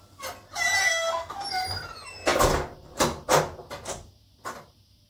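Apartment front door swinging shut: a drawn-out creaking squeal, then heavy thuds as it closes and latches, followed by a few lighter clicks.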